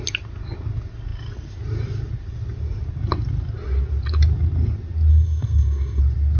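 Domestic cat purring while it is stroked, a low pulsing rumble that grows louder about halfway through, with soft rustles of a hand rubbing its fur.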